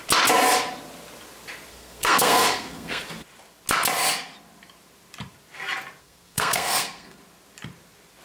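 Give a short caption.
Pneumatic stapler firing staples into the mitered pine joints of a wooden frame.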